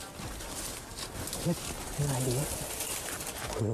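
A bird cooing low in short, steady calls, mixed with brief speech and some rustling clicks.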